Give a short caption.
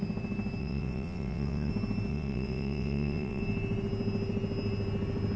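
Helicopter turbine engine and rotor running steadily, with a constant high-pitched turbine whine over a low drone.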